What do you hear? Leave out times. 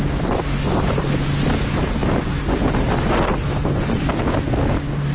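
A boat's engine running with a steady low hum, with wind buffeting the microphone and water rushing past.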